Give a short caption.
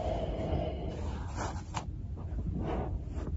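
Rustling and scuffing of a person shifting on a carpeted floor and handling a foam roller.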